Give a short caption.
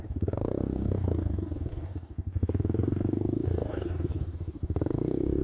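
Honda Grom (MSX125) air-cooled 125cc single-cylinder four-stroke engine being ridden over a rough dirt track. It revs up and drops back again and again as the throttle is worked, with occasional knocks and clatter from the bike over the bumps.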